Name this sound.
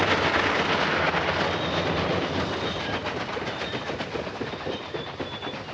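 steam train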